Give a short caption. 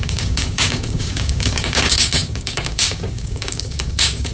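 A fabric puppet head burning, the flames crackling with irregular sharp pops over a steady low rumble.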